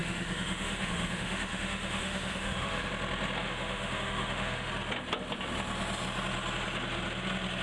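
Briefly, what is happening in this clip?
Caterpillar 416C backhoe loader's diesel engine running steadily at low revs while the backhoe arm is worked, its note dropping slightly a few times as the hydraulics take load.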